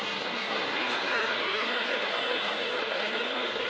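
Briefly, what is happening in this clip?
Wirtgen 500 cold milling machine's diesel engine running steadily as the machine is driven.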